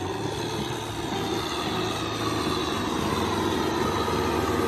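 Kubota M6040SU tractor's diesel engine running steadily as the tractor tills a flooded rice paddy, growing a little louder as it comes closer.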